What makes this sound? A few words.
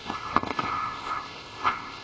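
reversing alarm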